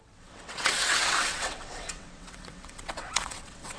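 Hands rustling dry moss and leaves, loudest about a second in, followed by a few small clicks and taps as a small apple on a stick is worked into an autumn flower arrangement.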